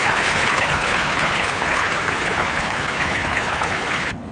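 Crowd applauding: a dense, steady patter of clapping that cuts off suddenly near the end.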